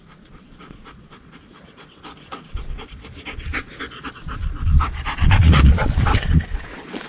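Dog panting in a quick, even rhythm, growing louder as it trots up close. Near the end come heavier footsteps brushing through dry grass.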